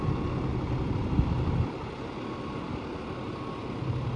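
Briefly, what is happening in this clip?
Scania R450 truck's 13-litre straight-six diesel idling steadily, with a faint thin whine above the engine note.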